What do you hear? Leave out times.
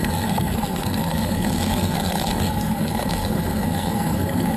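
Wind buffeting a GoPro's microphone on a moving road bike: a steady, loud, low rumble.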